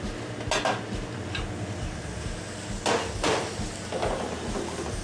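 Kitchen utensils knocking against cookware: two quick sharp clinks about a second in and two more around three seconds in, over a low steady hum.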